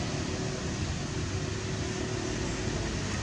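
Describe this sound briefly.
Steady low rumble and hiss of outdoor background noise.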